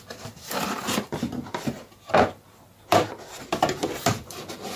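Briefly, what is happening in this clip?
Cardboard packaging handled by hand: box flaps and cardboard sheets rustling and scraping, with scattered knocks and clicks as the box is opened and a moulded pulp insert is lifted out.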